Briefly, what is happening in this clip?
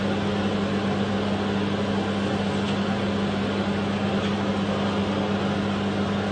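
Steady electrical hum with a low drone and hiss.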